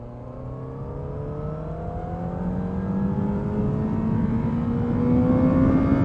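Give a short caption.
Honda CBR600RR's inline-four engine heard from on the bike, pulling hard out of a slow corner.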